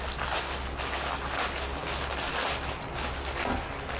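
Plastic bag crinkling as it is handled and pulled open by hand, in several short crinkles, the loudest two in the second half.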